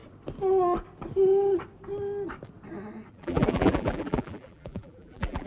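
A dog whines four times in short cries that hold a steady pitch, then gives a rough, harsh burst of sound about three and a half seconds in. A loud sound with a different character starts near the end.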